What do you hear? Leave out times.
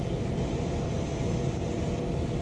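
Steady rumble of a pushback tug moving a Boeing 777-300ER.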